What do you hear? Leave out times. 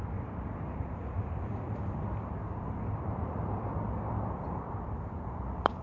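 Steady low outdoor background rumble.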